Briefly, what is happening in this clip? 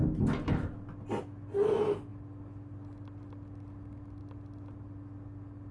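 Two cats batting at a windowpane from either side.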